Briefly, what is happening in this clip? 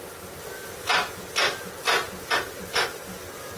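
An African grey parrot clicking.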